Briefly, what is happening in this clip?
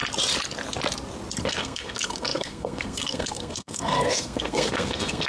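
Close-miked chewing and eating sounds of a person working through spoonfuls of braised pork belly and cooked grain: a dense, continuous run of small wet clicks and smacks.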